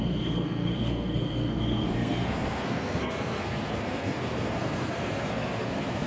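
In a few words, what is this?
stream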